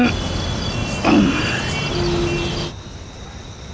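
Night ambience of insects chirring, crickets, heard as a steady thin high-pitched drone, with a brief voiced sound at the very start. About three seconds in the ambience cuts out suddenly, leaving quiet room tone.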